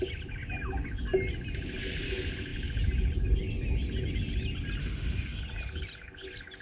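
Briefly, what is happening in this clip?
Several wild birds calling at once.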